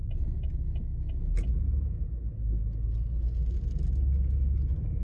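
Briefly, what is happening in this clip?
Car driving slowly, a steady low rumble of engine and tyres heard from inside the cabin.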